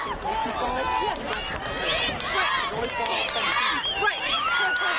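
Spectators talking and shouting over one another, many overlapping voices, with one long held shout near the end.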